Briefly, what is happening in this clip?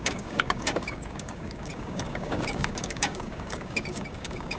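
A vehicle driving on a rough dirt road, heard from inside the cab: the engine runs under the crunch of tyres on dirt and gravel.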